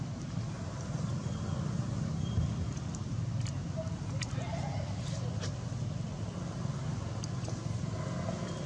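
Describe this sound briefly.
Steady low outdoor rumble, like distant road traffic.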